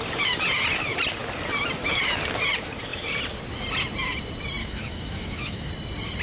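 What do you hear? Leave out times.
A flock of austral parakeets chattering and squawking in a busy, irregular stream of calls.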